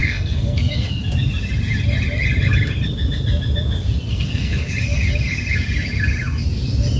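Birds singing outdoors, a run of descending chirping trills repeating every couple of seconds, over a steady low rumble.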